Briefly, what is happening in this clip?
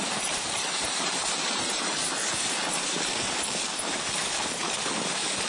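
Dog sled running over packed snow: a continuous scraping of the runners with a constant irregular clatter and knocking from the moving sled.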